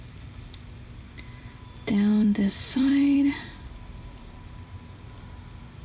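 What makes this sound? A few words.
voice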